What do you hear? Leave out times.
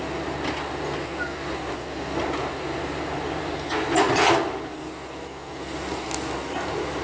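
Hitachi hydraulic excavator's diesel engine running steadily while its bucket strikes and crushes a felled coconut palm trunk, giving sharp knocks and wood cracking about half a dozen times.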